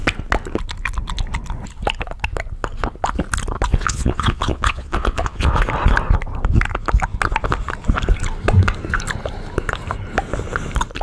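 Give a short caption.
Close-miked mouth sounds of eating a chocolate caramel and peanut ice cream bar, chewing and sucking: a dense, unbroken run of sharp mouth clicks.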